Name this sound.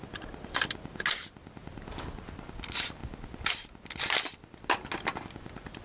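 rifle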